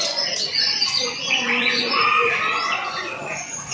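Birds chirping and calling, many short overlapping chirps.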